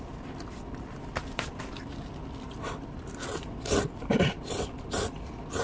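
A person eating instant cup noodles: a series of short slurps and chewing noises, bunched together in the second half.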